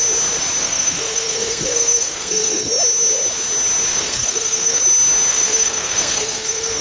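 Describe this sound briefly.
The router spindle of a Shapeoko 3 XXL CNC machine running while its bit cuts across a pine board: a steady high whine over a lower hum that wavers slightly as the cut goes on.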